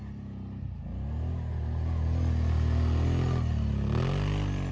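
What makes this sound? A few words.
ATV engine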